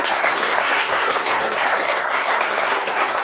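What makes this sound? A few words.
audience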